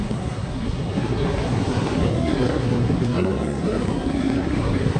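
Motorcycle and car engines running close by in street traffic, over steady road noise.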